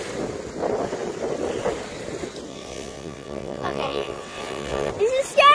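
Wind buffeting the phone's microphone in a steady rough rumble, with small waves washing against the groyne.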